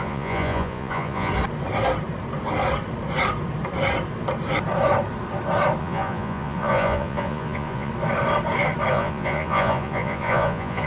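Safe-sided hand file scraping across a small steel rear-sight piece in repeated short strokes, cleaning up the sight's face around its dovetail ahead of metal finishing.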